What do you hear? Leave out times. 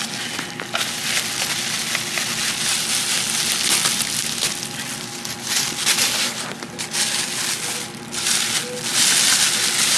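Thin plastic shopping bags crumpled and handled, crinkling and rustling in irregular bursts.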